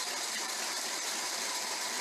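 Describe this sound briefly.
Pontiac Firebird's carbureted engine running steadily at an even speed, running pretty good.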